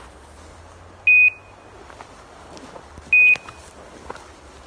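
Dog beeper collar on an English setter giving a short, high single beep every two seconds, twice. This is the point-mode signal that the dog has stopped and is standing on point.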